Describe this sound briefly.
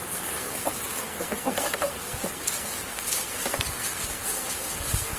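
Chickens clucking softly, short low clucks scattered throughout.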